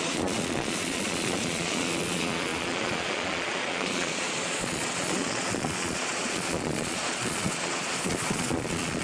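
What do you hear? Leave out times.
Thunderstorm wind and heavy rain.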